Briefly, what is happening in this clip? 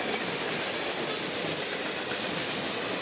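BNSF freight train approaching, its diesel locomotives growing steadily louder.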